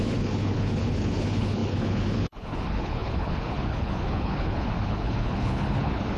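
Steady low rumble of background noise, broken by a sudden momentary dropout about two and a half seconds in.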